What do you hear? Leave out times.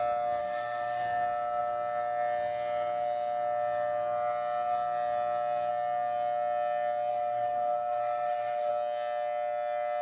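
Federal Signal Thunderbolt 1000T outdoor warning siren with a rotating horn, sounding one loud steady tone.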